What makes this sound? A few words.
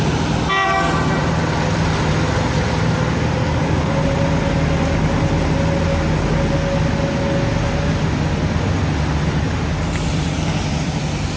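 boat engine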